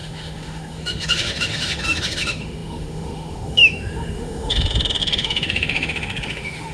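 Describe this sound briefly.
Birds calling in four loud bursts of fast, repeated notes, with fainter calls in between.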